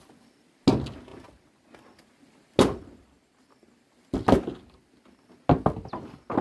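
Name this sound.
knocking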